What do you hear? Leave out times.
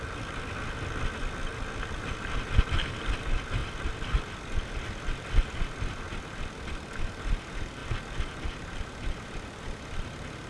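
Fat bike's wide tyres rolling along a paved path with a steady hum.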